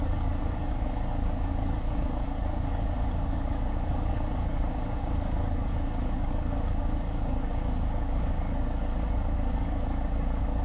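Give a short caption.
Steady engine and rotor drone of a helicopter flying over the eruption, with a strong low rumble.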